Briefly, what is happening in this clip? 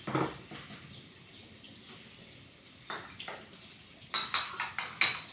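Objects being handled.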